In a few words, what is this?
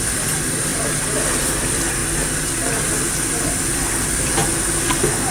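frying oil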